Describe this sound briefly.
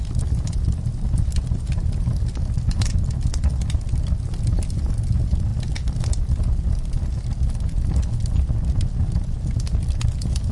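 Logs burning in a fireplace, crackling and popping in quick irregular snaps over a steady low rumble.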